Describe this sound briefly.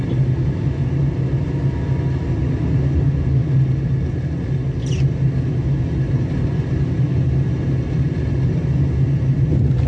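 A steady low rumble with a constant low hum running under it.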